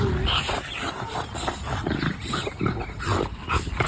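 A dog close by making short, irregular noises, with scuffing and rustling around it.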